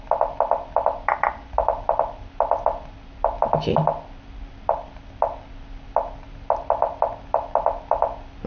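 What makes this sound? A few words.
chess move sound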